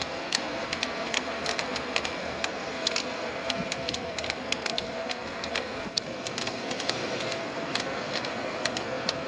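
A 20-inch Caracle-S folding mini-velo being ridden along a road: steady rolling noise with a faint steady hum and many light, irregular ticks.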